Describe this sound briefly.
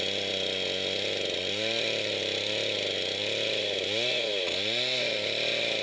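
Gas chainsaw cutting through an elm trunk at high revs, its pitch dipping and recovering again and again as it works the cut.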